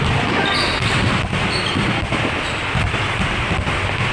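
Basketballs being dribbled on a hard court floor: sharp bounces at an uneven rhythm, a few each second, from more than one ball.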